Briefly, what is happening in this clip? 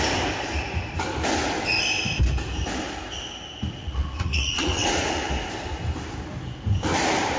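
Squash rally: the rubber ball cracking off the rackets and thudding against the court walls.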